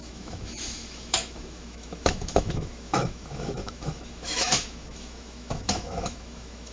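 Irregular clicks, knocks and short rustles of small plastic cups, containers and packets being handled on a kitchen counter, the loudest knocks about two seconds in.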